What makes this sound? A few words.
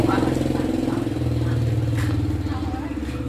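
motorcycle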